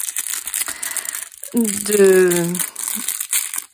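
A clear plastic packet crinkling as hands handle and squeeze it to open it, with small crackles and clicks.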